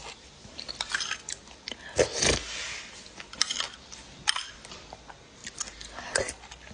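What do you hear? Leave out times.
Small metal spoon clinking and scraping against a glass cup, with wet slurps as a thick, stretchy gel drink is sucked off the spoon. The clinks come as many short, sharp ticks scattered through, and the slurps as a few longer hissing sucks.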